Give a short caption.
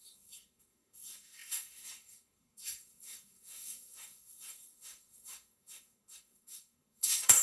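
A knife cutting watermelon on a wooden chopping board: a run of light taps and clicks.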